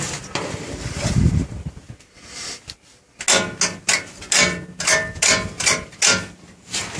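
A run of about seven sharp clanks, roughly two a second, each with a short ringing tail, from the crane's steel parts being knocked and handled. Quieter rumbling handling noise comes before them.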